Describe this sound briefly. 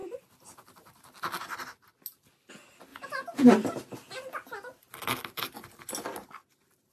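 Knife and fork cutting a bone-in beef rib steak on a wooden chopping board: intermittent scrapes and light taps of the cutlery against the board, with quiet speech in between.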